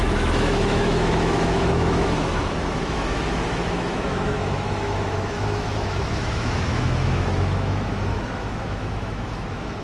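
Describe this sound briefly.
Porsche 911 Carrera GTS flat-six engine running at low revs in city traffic.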